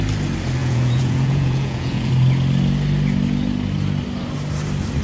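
An engine running with a steady low hum that swells slightly about halfway through and eases off near the end.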